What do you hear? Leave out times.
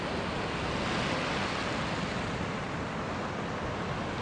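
Ocean surf washing up a sandy beach: a steady rush of breaking waves and foam.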